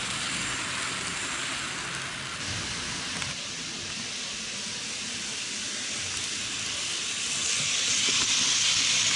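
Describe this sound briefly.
N gauge model trains running on the track: a steady high hiss of the small motors and wheels on the rails.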